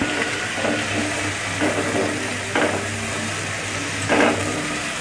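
Potatoes, onions and tomatoes in spice paste sizzling in a nonstick frying pan as a spatula stirs and turns them, with a few short scraping strokes, the loudest about four seconds in. The masala is being fried down.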